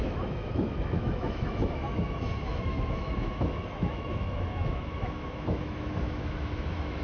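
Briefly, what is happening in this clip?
Double-deck Transilien electric commuter train passing, its wheels clicking over rail joints and points with a steady high whine over the rumble.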